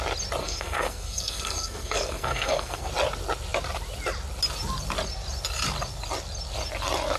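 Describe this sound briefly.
Steel slotted spoon scraping and stirring chopped onions in oil against the sides of a clay cooking pot, in quick irregular strokes, as black pepper is stirred into the softened onions.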